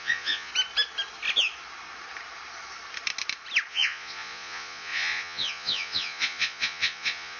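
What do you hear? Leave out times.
Common mynas (Indian mynas) calling: quick clusters of sharp chirps, whistles and squawks.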